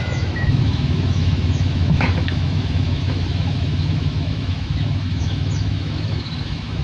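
Steady outdoor background hum with a few short, high, falling chirps scattered through it and one sharp knock about two seconds in.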